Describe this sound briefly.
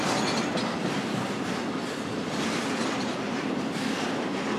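BNSF intermodal freight train cars rolling past.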